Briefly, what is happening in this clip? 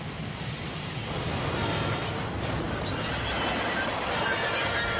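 Train rushing along the tracks, a loud steady rumble and rush.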